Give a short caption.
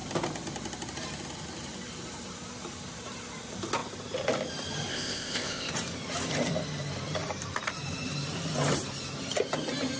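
Street traffic running in the background.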